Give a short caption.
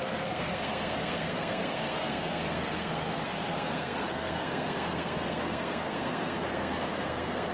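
Vintage International Harvester tractors running steadily while harvesting standing corn with mechanical corn pickers: a continuous engine drone mixed with the running noise of the picker machinery.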